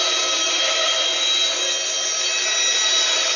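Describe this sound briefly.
Band saw with a half-inch blade cutting a freehand curve in plywood: a steady run of motor and blade over the hiss of the cut.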